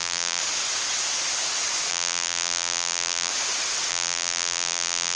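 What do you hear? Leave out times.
A 40 m waterfall rushing steadily, heard as a loud, even hiss of falling water.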